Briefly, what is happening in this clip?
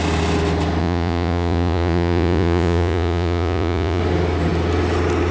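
Komatsu PC45MR mini excavator's diesel engine running steadily under load as it digs and loads soil.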